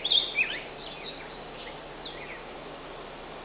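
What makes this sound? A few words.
bird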